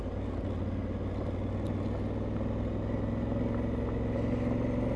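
Honda parallel-twin motorcycle engine running steadily at low road speed, with tyre and wind noise from riding a dirt road. The engine note firms up slightly near the end.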